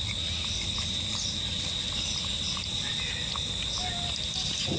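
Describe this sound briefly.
Steady high-pitched insect chirring.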